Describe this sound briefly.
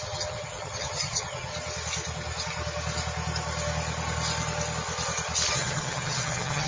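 Deutz 6206 tractor's air-cooled six-cylinder diesel running steadily under load while pulling a reversible plough through the soil.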